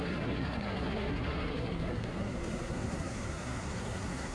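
KPI rice combine harvester's engine and machinery running steadily, a loud continuous mechanical drone with a strong low hum.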